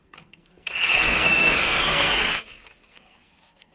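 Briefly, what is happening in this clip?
Electric drill driving a socket, made from a nut ring welded onto a drill bit, to run down the nuts on a dish antenna bracket's wall anchor bolts.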